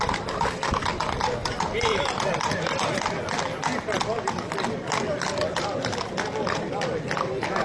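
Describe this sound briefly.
Hooves of harnessed carriage horses clopping on an asphalt road as the teams trot past, a quick, uneven run of clops throughout, over crowd voices.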